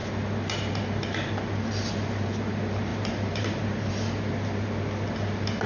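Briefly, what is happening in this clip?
A kitchen knife tapping against the work surface each time it cuts through the soft semolina-and-cheese rolls.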